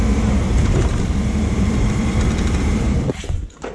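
Armoured vehicle's engine running loud and steady, heard from inside the cab while it drives. It stops abruptly about two and a half seconds in, leaving a few footsteps on rubble.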